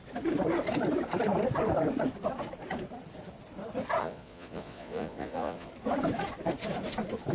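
Pigeons cooing repeatedly, with short scratchy taps mixed in.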